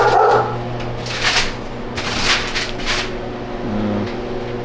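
Paper and plastic masking sheets rustling, in three short swishes through the middle, over a steady low hum.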